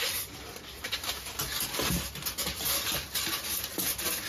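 Light scratching, squeaking and tapping of polystyrene foam blocks being worked by hand as cocktail sticks are pushed in, with two sharper knocks about two and four seconds in.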